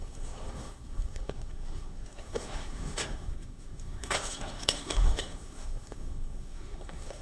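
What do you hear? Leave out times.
Hands patting and rubbing dry seasoning onto a raw beef brisket in a disposable aluminium foil pan, the foil crinkling under the handling.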